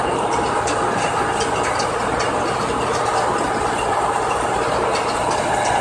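Wirtgen cold milling machine (road planer) running and milling off asphalt: a steady, dense mechanical noise with a low hum and scattered small clicks.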